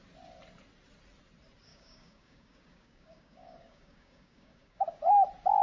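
Spotted doves cooing: two faint coos early on and midway, then a loud, close three-note coo near the end, its last note falling away.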